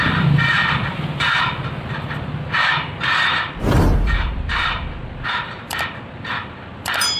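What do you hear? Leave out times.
Steel bars and decorative collars clinking and knocking as they are handled on a steel gate frame, in a run of short clatters.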